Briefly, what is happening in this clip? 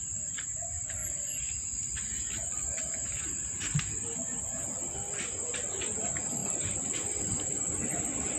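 Steady high-pitched drone of insects.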